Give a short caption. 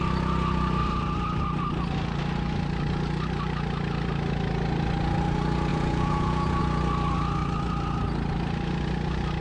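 BizKart rental kart's engine running under load, heard from on board.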